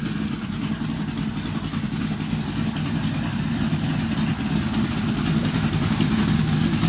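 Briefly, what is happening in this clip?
The engines of a 1300 hp Cigarette racing boat running steadily with the boat tied up at the dock.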